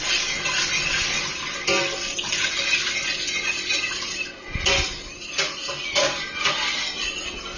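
A utensil stirring liquid in a metal stockpot, knocking and clinking against the pot's side several times, loudest about four and a half seconds in.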